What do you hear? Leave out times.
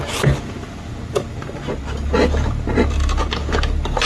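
Cardboard model-train box with a plastic window being handled: scattered light scrapes and taps.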